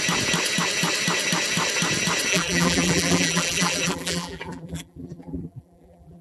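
Cordless drill spinning a Honda GX big-block engine over by its flywheel nut: a steady motor whine with a rhythmic chug of about five pulses a second, cutting off suddenly about four seconds in, followed by a few light clicks. The engine is being cranked to check for spark and does not fire; no spark shows with the original plug.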